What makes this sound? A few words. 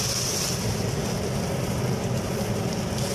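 frying food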